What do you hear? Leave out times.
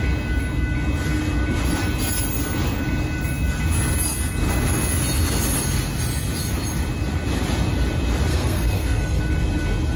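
Union Pacific mixed freight train's cars rolling steadily past at a grade crossing: a continuous loud rumble of wheels on rail.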